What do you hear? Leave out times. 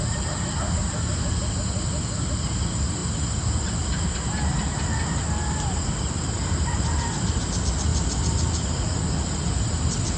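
Dusk chorus of crickets and other insects, steady throughout.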